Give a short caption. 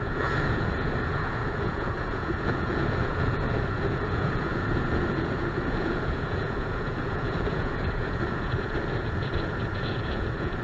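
Triumph Street Triple RS 765 three-cylinder motorcycle ridden at a steady cruise of around 50 mph, engine running under wind rush over the camera.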